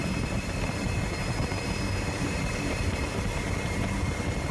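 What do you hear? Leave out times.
Helicopter engine and rotor noise, a steady drone with a thin high whine running over it.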